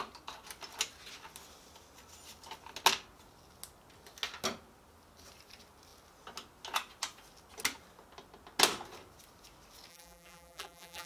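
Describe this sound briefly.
Irregular clicks, knocks and light clatters of a copier operation panel's sheet-metal frame and plastic housing being handled and set down on a steel tabletop.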